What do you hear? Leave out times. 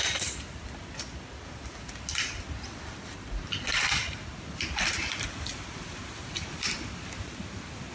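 Scattered light clicks and knocks of small toy train cars being picked up, set down and pushed along a wooden train track.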